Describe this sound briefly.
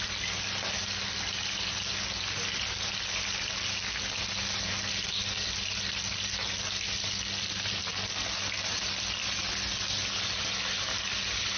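Tilapia pieces shallow-frying in hot oil in a nonstick wok: a steady sizzle with scattered small crackles and pops, with a spatula now and then moving the fish. A low steady hum lies underneath.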